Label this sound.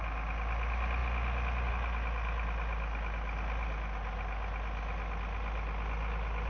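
truck engine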